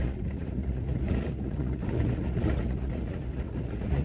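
A vehicle driving along a dirt and gravel road: a steady low rumble of engine and tyres on the rough surface.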